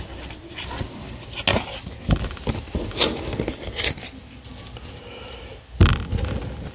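Light clicks and rustles of trading cards being handled and laid down on a table, with one louder thump about six seconds in.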